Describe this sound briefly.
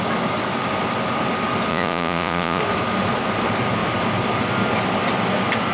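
Cabin noise of a de Havilland Canada Twin Otter rolling out on a sand beach after landing.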